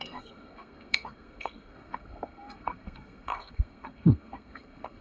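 Soft scattered clicks and smacks of someone eating with their hands, over faint background calls of birds, including brief chirps and one falling call about four seconds in.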